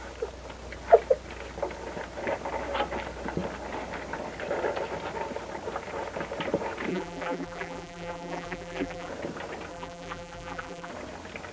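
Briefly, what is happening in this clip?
Puppies eating dry kibble from a metal pan: scattered clicks and crunches throughout.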